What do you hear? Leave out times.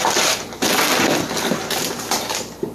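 Plastic grocery packaging crinkling and rustling as bagged salads and plastic containers are pulled out of a duffel bag and set down on a wooden table, with a few sharp knocks.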